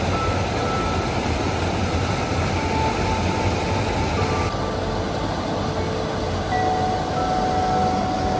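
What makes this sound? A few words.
waterfall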